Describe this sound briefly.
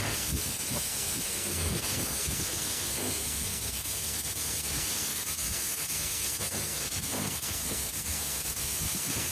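Pressure-washer lance blasting a high-pressure jet of water onto concrete paving slabs: a steady hiss with a low hum beneath.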